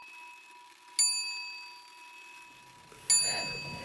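A small bell struck twice, about two seconds apart, each strike ringing out with a bright metallic tone that fades within a second.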